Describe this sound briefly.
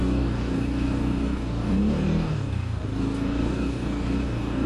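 CFMoto 450L ATV's single-cylinder engine under way, its pitch rising and falling several times as the throttle is opened and eased off, with steady running between.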